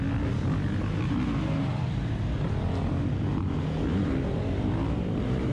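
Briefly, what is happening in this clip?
Several dirt bike engines running and revving as a group of riders rides off together, the pitch rising and falling with the throttle.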